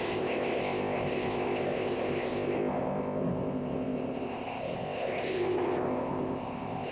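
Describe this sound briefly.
Stock Car Brasil V8 race cars going past at racing speed one after another.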